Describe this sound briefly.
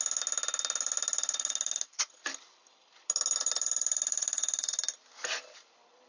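Power-assisted engraving graver cutting brass plate, a fast even high-pitched buzz of rapid hammer strokes.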